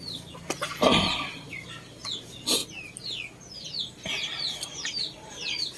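Chickens clucking, with many short, high, falling chirps repeating throughout. A louder brief sound comes about a second in, with a few sharp clicks.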